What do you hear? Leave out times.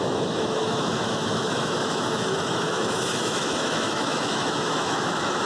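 Rubber-tyred Mexico City Metro NM-83A and NM-79 trains moving past a platform: a steady loud rush of tyres and air, with a faint whine from the chopper traction equipment underneath.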